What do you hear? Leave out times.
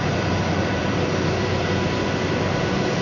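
Airbus A330-300 airliner's jet engines running at low taxi power: a steady rushing noise with a whine held at several unchanging pitches.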